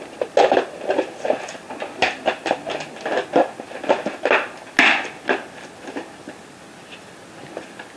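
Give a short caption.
VHS videocassette recorder taking in a tape and threading it for play: a run of mechanical clicks and clunks.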